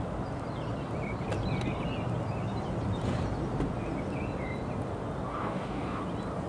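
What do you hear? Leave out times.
Outdoor ambience by the canal: short bird chirps and calls come now and then over a steady low rumble.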